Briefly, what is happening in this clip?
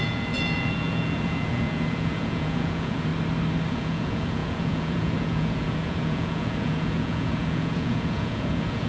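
DART light rail train running at a station.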